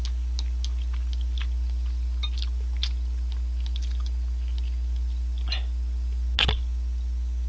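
Eating noises: faint chewing and small scattered clicks as noodles are eaten with chopsticks and a spoon, with one sharp click about six and a half seconds in. A steady low hum runs underneath.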